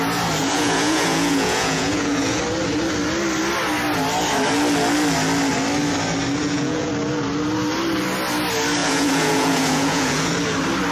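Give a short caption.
Dirt super late model race cars' V8 engines running hard around a dirt oval: a loud, continuous engine drone that wavers in pitch and swells a little as cars pass.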